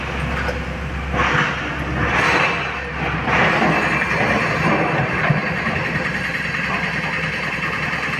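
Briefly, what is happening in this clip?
SANY crawler excavator working a pile of blasted rock: its diesel engine runs steadily under hydraulic load while stone grinds and clatters in the bucket, with a few sharper knocks of rock on steel.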